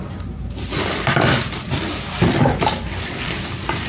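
Packaging being handled as a monitor is opened up and lifted out of its box: rustling and scraping of the foam and box, with a few short knocks and scrapes about one and a half seconds in and again about two and a half seconds in.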